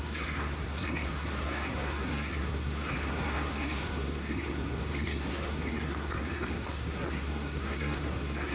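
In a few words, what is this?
rooster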